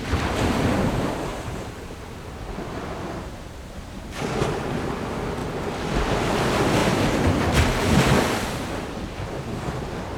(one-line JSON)
{"title": "嵵裡沙灘, Magong City - At the beach", "date": "2014-10-23 13:29:00", "description": "At the beach, Windy, Sound of the waves\nZoom H6+Rode NT4", "latitude": "23.53", "longitude": "119.57", "altitude": "6", "timezone": "Asia/Taipei"}